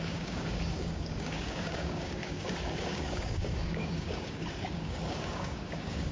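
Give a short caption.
Steady low outdoor background on the water around a kayak, with scattered small clicks and taps as fishing line is handled while a lure is tied on by hand.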